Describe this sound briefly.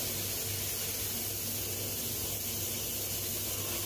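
A steady hiss over a low hum.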